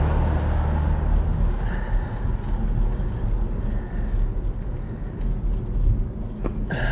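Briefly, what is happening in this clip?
Bicycle ride on a paved street: steady road and wind rumble on a handlebar action camera.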